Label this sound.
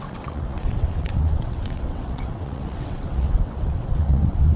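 moisture meter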